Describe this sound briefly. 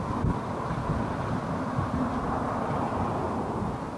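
Outdoor ambience with road traffic going by and faint voices.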